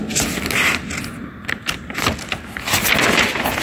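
Footsteps scuffing and grating on a bare, gritty concrete floor: a string of irregular short scrapes, loudest near the end.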